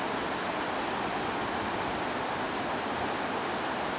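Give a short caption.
Creek rapids: a steady rush of white water tumbling over rocks.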